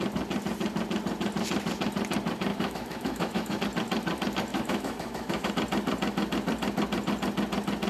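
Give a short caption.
Brother computerized embroidery machine stitching out a design on its own, the needle clattering in a rapid, even rhythm over a steady motor hum.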